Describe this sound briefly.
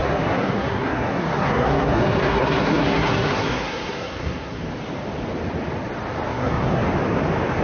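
Ocean waves breaking and washing over a rocky shore.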